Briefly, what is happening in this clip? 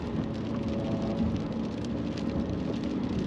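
Road noise inside a vehicle travelling at highway speed.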